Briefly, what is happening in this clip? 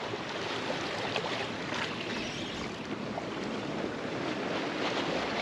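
Waves washing and splashing against jetty rocks, with wind buffeting the microphone.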